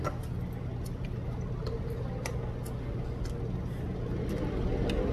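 Light, sharp clicks of chopsticks and a metal spoon against rice and soup bowls while eating, over a steady low hum. A louder rushing noise builds near the end.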